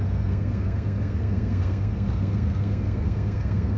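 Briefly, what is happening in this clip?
1942 Autocar M16A1 half-track's White 160AX straight-six gasoline engine driving the vehicle, heard from the open cab.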